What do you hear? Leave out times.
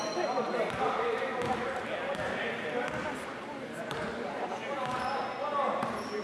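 A basketball being dribbled on a hardwood gym floor, with sneakers squeaking in short high chirps and indistinct shouts from players and spectators echoing in the hall.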